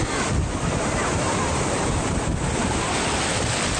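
Small ocean waves washing in and foaming around the legs in shallow surf, with wind buffeting the microphone.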